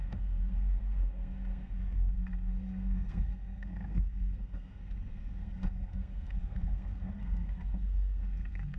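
Vehicle engine and driving noise picked up by a camera on the hood: a loud, steady low rumble with scattered knocks and thumps as the vehicle drives through deep snow.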